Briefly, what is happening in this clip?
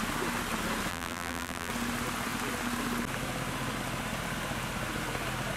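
Steady rain falling, with occasional single drops clicking close by.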